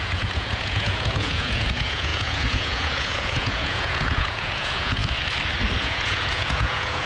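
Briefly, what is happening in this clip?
HO scale model train running past at close range on KATO Unitrack: a steady rolling rumble of wheels on rail joints and motor.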